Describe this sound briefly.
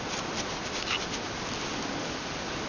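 A cat's teeth chewing on the bristles of a manual toothbrush.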